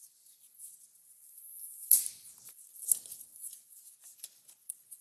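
Flush cutters snipping the tail off a nylon zip tie: one sharp snap about two seconds in, then a smaller click a second later, among faint small ticks.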